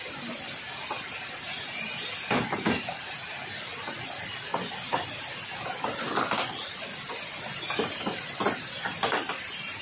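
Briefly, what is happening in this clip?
Insects trilling steadily at a high pitch, with scattered light knocks and clicks at irregular moments.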